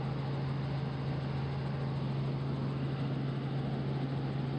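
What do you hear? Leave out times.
Cabin noise of a small helicopter in flight: a loud, steady low hum from the engine and rotor with an even rush of air over it, heard from inside the cabin.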